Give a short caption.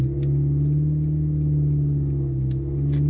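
Honda Civic's engine heard from inside the cabin while driving.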